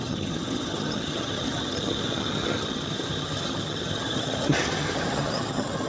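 HO-scale brass 4-6-2 steam locomotive model running along its track, a steady motor hum and wheel rattle, with one sharp thump about halfway through.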